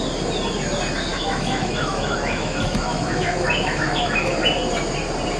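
Recorded jungle ambience played in a walk-through display: a busy chorus of short bird calls and chirps over a steady high insect buzz.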